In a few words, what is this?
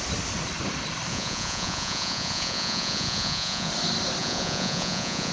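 train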